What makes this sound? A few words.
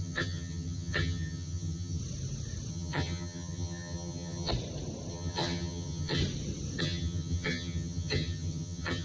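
axe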